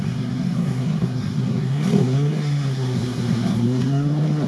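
Lifted off-road 4x4's engine running at a steady low idle, then revved up about two seconds in and again, longer, near the end, as it pulls the vehicle over logs.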